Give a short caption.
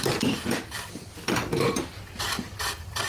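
Hand tools and transfer case parts clinking and clattering on a workbench as they are picked up and handled.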